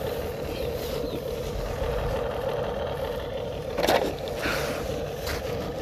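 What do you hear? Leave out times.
Huina remote-control toy excavator running with a steady hum while it works its boom and bucket over a sand pile.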